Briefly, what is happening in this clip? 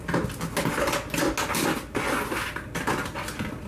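Cats clawing and biting at a taped cardboard box: irregular bursts of scratching and tapping on the cardboard, bunched into clusters with short quiet gaps between them.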